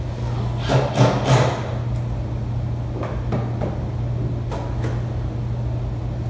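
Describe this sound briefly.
Cardboard shipping box being handled and packed.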